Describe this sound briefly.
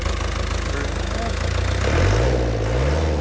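A Land Rover 2.25-litre diesel engine idling steadily.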